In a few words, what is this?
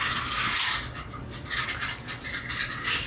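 toy car track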